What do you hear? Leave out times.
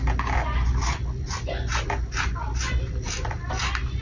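Scissors cutting through folded fabric.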